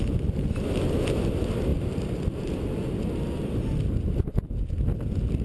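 Heavy wind noise rumbling on a GoPro camera's microphone, from the rush of air as the pilot skis down the slope and takes off under a paraglider. It dips briefly a little over halfway through.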